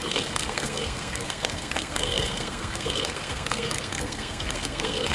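Wet cement mix pouring and trickling from a toy cement mixer's plastic chute, a steady wet pour with small clicks and spatters.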